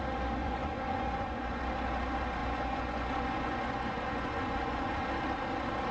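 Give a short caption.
Steady engine drone of a train standing at the platform, running at idle.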